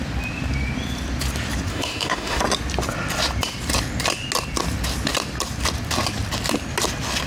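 A spoon clicking and scraping against a plastic bowl as dry sugar and salt are stirred together, in quick irregular ticks of about three a second that start about two seconds in.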